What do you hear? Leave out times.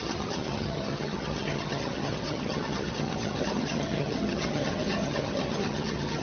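Fresh ginger rasped back and forth over a stainless-steel hand grater in a continuous run of quick scraping strokes.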